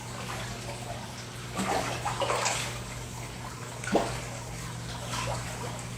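Tambatinga fish splashing at the water surface of a tank as they take pellet feed, over steadily trickling water. There is a cluster of splashes about two seconds in, a sharper one a little after four seconds, and a smaller one later.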